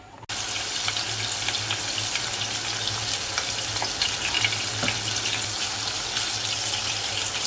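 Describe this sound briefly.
Shrimp frying in hot vegetable oil in a nonstick pot.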